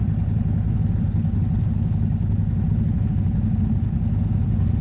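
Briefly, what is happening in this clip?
Aprilia RSV-R motorcycle engine heard onboard.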